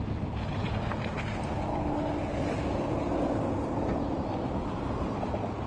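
Schwinn Copeland hybrid bike's gravel tyres rolling over a gravel path, with wind on the microphone, making a steady noise.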